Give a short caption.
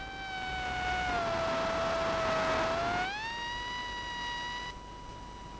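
Electric motor and pusher propeller of a FunJet foam model jet whining in flight.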